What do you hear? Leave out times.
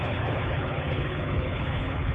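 Diesel freight locomotive passing close by with its engine running, a loud steady drone that slowly fades as the train's freight cars roll past.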